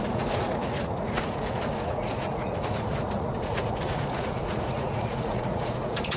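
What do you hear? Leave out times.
Clear plastic bag crinkling and rustling as a speaker is handled and unwrapped from it, with many small crackles over a steady background noise.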